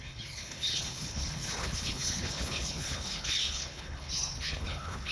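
Small aviary finches calling with many short, high chirps, some in quick runs, and the brief flutter of wings as they fly about the cage.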